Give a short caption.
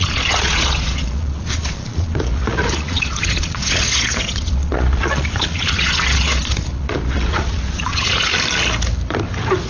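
Small cut sponge pieces squeezed and kneaded by hand in a tub of water to rinse out the soap: wet squelching, with water trickling and dripping out of the sponges.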